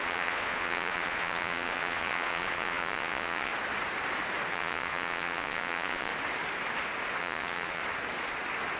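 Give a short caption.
Large audience applauding, a steady, even sustained clapping that holds at the same level throughout.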